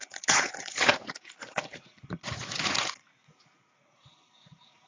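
Foil baseball-card pack wrapper being torn open and crinkled by hand, a dense crackle that stops about three seconds in.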